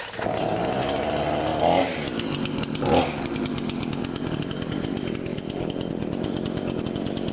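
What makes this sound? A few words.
chainsaw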